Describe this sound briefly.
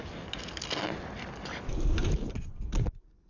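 BMX bike rolling over asphalt and paving.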